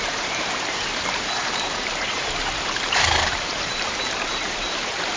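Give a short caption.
Steady trickle of running water under scattered farm animal and poultry calls.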